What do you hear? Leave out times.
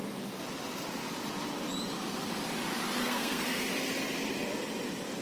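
Many bystanders' voices talking and calling out over one another, with street traffic noise underneath.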